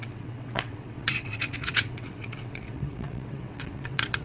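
Small metallic clicks and clinks of the bolts and the two halves of a Harley-Davidson Road Glide brake caliper being handled and fitted together by hand. The clicks come in scattered clusters, about a second in, around two seconds, and again near the end.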